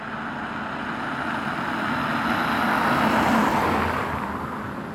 Sound effects > Vehicles
Car passing by at moderate speed (30-50 kph zone) with studded tires on a wet asphalt road. Recorded in Tampere, Finland, in December 2025 in a wet weather with mild wind. May contain slight background noises from wind, my clothes and surrounding city. Recorded using a Samsung Galaxy A52s 5G. Recorded for a university course project.
car, studded-tires